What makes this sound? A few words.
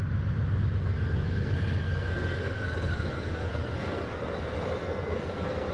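train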